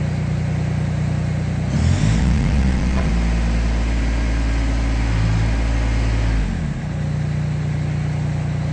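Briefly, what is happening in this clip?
Kubota BX2200 compact tractor's three-cylinder diesel engine running steadily.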